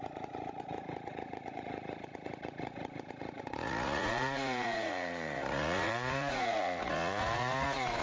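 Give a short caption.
Stihl 070 two-stroke chainsaw.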